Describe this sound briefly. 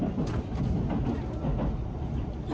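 A JR Central 373 series electric limited-express train running, heard from inside the passenger car: a steady low rumble with irregular clicks and knocks from the wheels on the track.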